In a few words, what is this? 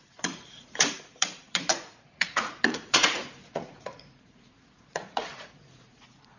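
outboard trim unit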